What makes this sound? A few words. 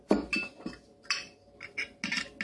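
lighter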